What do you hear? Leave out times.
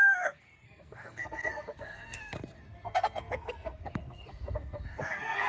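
Roosters crowing and clucking.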